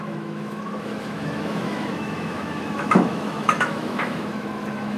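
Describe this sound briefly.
Diesel forklift engine running steadily nearby.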